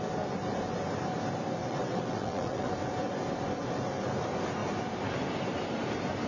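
Laser cutting machine's centrifugal exhaust blowers running, a steady loud rush of air with a faint steady tone.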